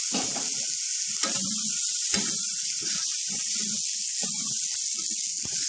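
Sausage and vegetables sizzling in a hot pot, with a spatula stirring and scraping through them in strokes about once a second.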